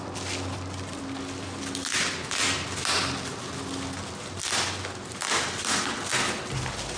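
Bubble-wrap mailer crinkling and crackling in about seven short bursts as hands open its flap and slide the contents out.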